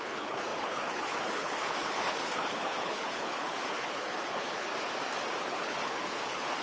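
Small waves breaking offshore and washing up onto a sandy beach: a steady, low surf wash with no distinct crashes.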